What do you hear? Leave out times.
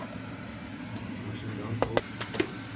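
Grapes tipped into a frying pan of oil, with a wooden spatula knocking against the pan a handful of times over a steady low hum.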